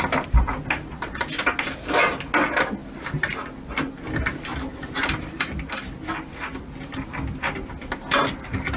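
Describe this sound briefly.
Hands handling power-supply cables and plugging in the rear case fan's lead inside a PC case.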